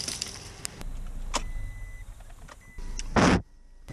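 Car sounds: a low steady hum with a few small clicks, then a short loud thump a little over three seconds in as the car door is opened.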